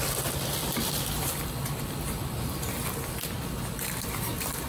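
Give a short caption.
Steady low mechanical hum, like a distant engine or traffic.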